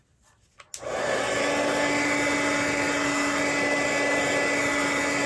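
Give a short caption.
Handheld electric heat tool blowing steadily with a constant hum, drying wet ink on watercolour paper.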